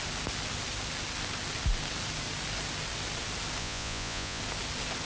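Steady hiss and low hum of a worn old film soundtrack, with one sharp click about half a second in and a short low thump a little before two seconds.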